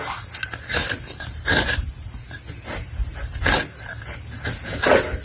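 Knife blade scraping along a pine board, shaving off fine tinder in a few irregular strokes, the loudest about five seconds in.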